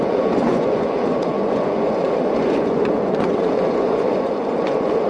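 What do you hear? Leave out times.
Car driving along a gravel road, heard from inside the cabin: a steady rumble of tyres on loose gravel with small stones clicking and pinging, over a thin steady tone.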